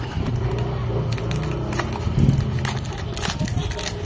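Small blade slitting the packing tape on a small cardboard box, with scratchy scraping and a scatter of cardboard clicks and crackles.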